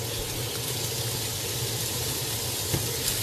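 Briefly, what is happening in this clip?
Sliced zucchini and onion sizzling steadily in a nonstick frying pan while being stir-fried, with wooden utensils clicking against the pan now and then.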